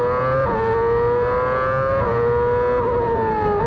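Formula 1 car's engine at high revs, heard onboard. Its pitch holds high and drifts slowly, with a sharp little drop at each of about four gear changes.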